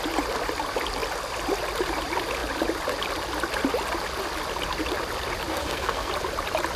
Sansia River, New Taipei City - Standing streams
The sound of water, Stream, Cicadas cry, Traffic Sound
Zoom H4n +Rode NT4
8 July 2012, 09:01